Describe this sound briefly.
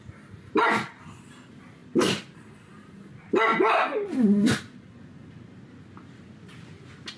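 A pug barking in separate sharp barks.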